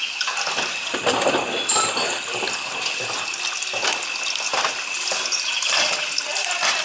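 A steady, high-pitched insect drone with irregular bursts of water sloshing and trickling over it, the loudest a little after half a second in and near the end.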